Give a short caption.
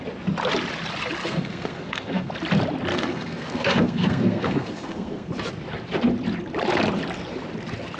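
Sea water slapping and lapping against the side of a small boat, with wind gusting on the microphone: an uneven rushing noise broken by irregular sharper splashes.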